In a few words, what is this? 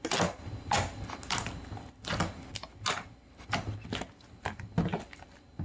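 slime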